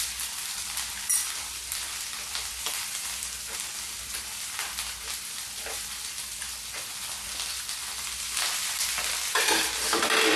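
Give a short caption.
Squid and green-onion pancake (pajeon) frying on an electric griddle: a faint steady sizzle, with scattered short knocks and clicks.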